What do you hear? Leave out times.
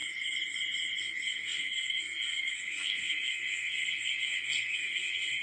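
Insects chirping steadily and quietly: a high, fast pulsing trill over a constant ringing tone. A few faint clicks as the charger's parts are handled and set down.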